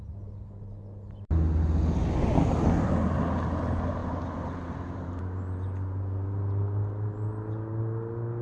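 A van drives past close by, its tyre and road noise loudest about two seconds in, then its engine note climbs steadily as it accelerates away.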